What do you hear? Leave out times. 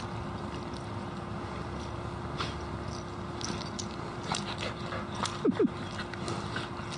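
Mostly quiet, with a small dog snapping and biting at a lawn sprinkler's water jet.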